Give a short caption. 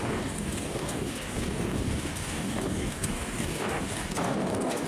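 Wind rushing over the microphone of a camera on a moving bicycle, mixed with crackling and rattling as the bike rolls along a paved path.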